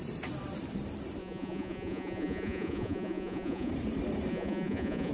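DSB double-deck passenger train rolling past a station platform, a steady rumble of wheels on rails that grows louder toward the end.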